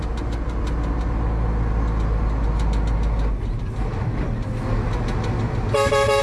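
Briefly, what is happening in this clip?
Truck engine running steadily, heard from inside the cab, its low rumble dipping briefly several times.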